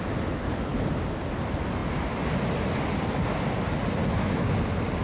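Sea surf washing against a rocky shore, a steady rush of noise, with wind buffeting the microphone.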